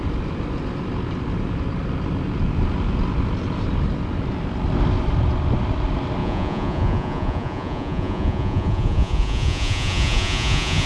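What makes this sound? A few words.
farm machinery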